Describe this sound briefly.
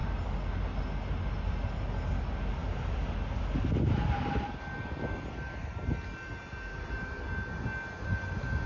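Freight train rumbling steadily as it moves away.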